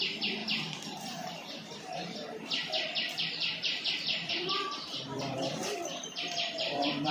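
A bird's rapid trilling call, about nine short high notes a second, coming in three bouts of one to two seconds, over faint low voices.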